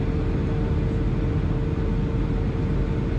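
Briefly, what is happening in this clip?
Steady cabin noise inside a Boeing 757 in flight: the drone of its engines and rushing airflow, with a steady hum running through it.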